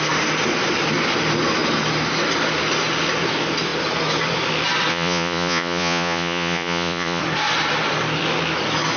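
Construction-site din: a steady engine drone from working machinery under a wash of noise, broken by several sharp metallic clanks and knocks, the loudest about two-thirds of the way through.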